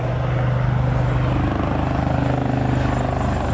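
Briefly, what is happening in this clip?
HAL Light Combat Helicopter, a twin-turboshaft attack helicopter, flying low display passes: a steady rotor beat under a high turbine whine.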